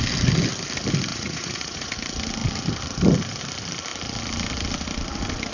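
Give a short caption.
Saito four-stroke engine of a radio-controlled model Miles Magister running as the plane descends, lands and rolls out on grass.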